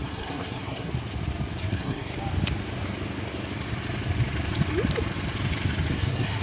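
Low, steady rumble of a diesel locomotive heard from a distance as it approaches, hauling a container freight train.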